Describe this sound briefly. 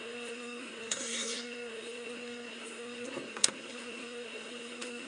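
Metal tongs clicking and scraping against a ceramic bowl while noodles are served.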